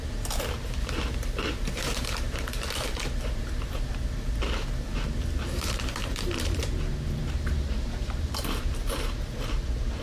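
Takis rolled tortilla chips being crunched and chewed, in irregular crisp crunches, with the foil snack bag crinkling as it is handled.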